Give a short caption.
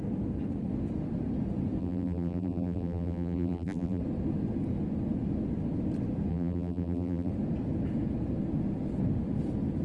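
Steady cabin noise inside an Airbus A320-family airliner in descent: a dense low rumble of engines and airflow heard from a window seat over the wing, with a faint steady hum.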